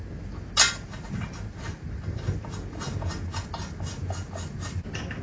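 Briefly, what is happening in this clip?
Scattered light metallic clinks and taps as cylinder-head bolts, washers and hand tools are handled and set on an aluminium cylinder head, over a faint steady low hum.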